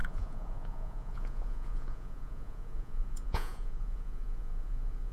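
A few isolated clicks from a computer keyboard and mouse, the sharpest about three seconds in, over a low steady hum.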